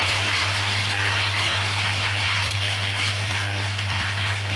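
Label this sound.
audience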